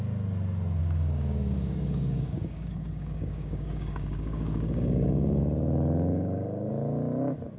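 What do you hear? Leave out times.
Turbocharged Subaru WRX flat-four accelerating hard past.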